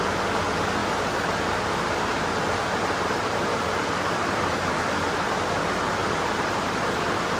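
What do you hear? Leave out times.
A steady rushing noise with a low hum under it, unchanging in level throughout.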